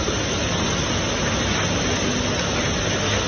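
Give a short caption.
Steady factory noise from bearing-handling machinery: vibratory bowl feeders and conveyor lines running with a dense, even rattle of steel ball bearings and a faint low hum.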